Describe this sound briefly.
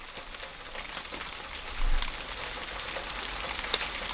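Steady rain patter with scattered crackling drops, fading in from silence and growing louder.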